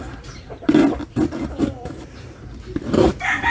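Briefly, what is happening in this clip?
A few sharp knocks.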